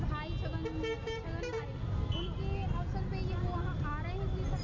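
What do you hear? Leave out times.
People talking over steady road-traffic rumble, with vehicle horns honking now and then.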